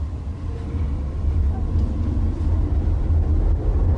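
Low, steady rumble of road and tyre noise inside the cabin of a moving Nissan Leaf electric car, with no engine note.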